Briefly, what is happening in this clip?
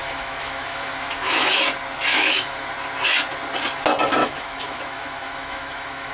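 Spirit level scraped and slid across rough cement backer board in three short rasping strokes.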